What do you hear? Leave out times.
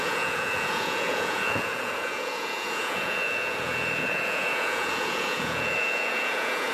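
Electric hand mixer running steadily with a high motor whine, its beaters whipping a thick, creamy pie filling in a bowl.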